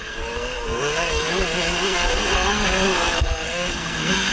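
Motocross bike engine revving and easing off as the throttle is worked, its pitch climbing, wavering and dropping. Low wind rumble on the helmet camera's microphone runs underneath.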